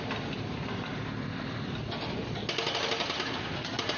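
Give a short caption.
Hydraulic breaker hammer on an excavator, rattling in rapid blows.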